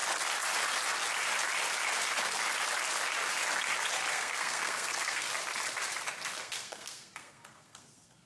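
Church audience applauding, a dense patter of many hands clapping that fades away near the end.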